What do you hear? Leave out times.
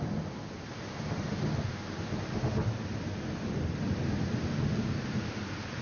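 Heavy rain falling steadily on a street.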